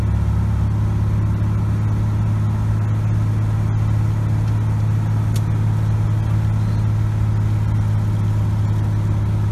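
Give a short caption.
Cessna 180 Skywagon's Continental O-470 six-cylinder engine and propeller droning steadily in flight, heard from inside the cockpit.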